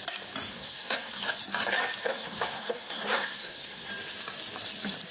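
Cashew nuts and raisins sizzling as they fry in hot ghee in a pan, turned over and over with a spatula that scrapes through them in repeated short strokes.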